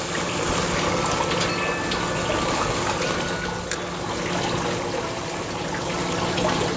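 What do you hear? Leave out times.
Rib-eye steaks sizzling on a charcoal grill grate over hot coals: a steady hiss with fine crackling and spitting of fat.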